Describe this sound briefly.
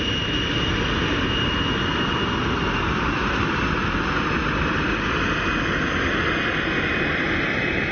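Jet trainer's turbine engine running at low power while taxiing: a steady high whine over a dense rumble.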